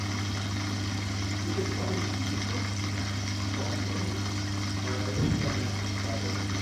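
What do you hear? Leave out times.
Aquarium pump humming steadily with water bubbling.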